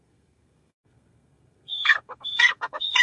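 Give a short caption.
Grey francolin calling.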